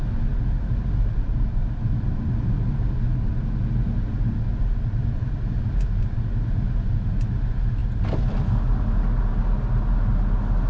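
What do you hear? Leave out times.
Steady low rumble of engine and road noise inside a moving Audi A5 Cabriolet with a 2.0 TFSI turbocharged petrol engine, while its power soft top folds back.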